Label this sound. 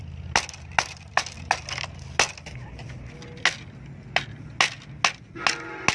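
mallet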